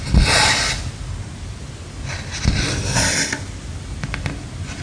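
Cotton embroidery floss drawn through aida cross-stitch fabric: three hissing pulls about two and a half seconds apart, each starting with a soft thump as the needle and hand meet the cloth.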